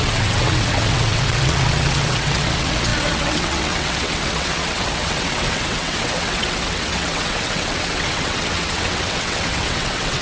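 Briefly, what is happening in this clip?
Shallow river water babbling steadily, an even rushing noise with no rhythm.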